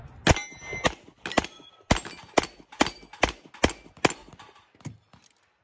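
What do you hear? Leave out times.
Rapid handgun fire from a single-stack competition pistol.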